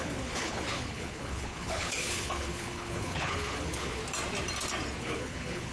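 Gomtang broth boiling hard in black earthenware pots (ttukbaegi) on gas burners, making a steady bubbling sizzle. Several sharp clinks of dishes sound over it.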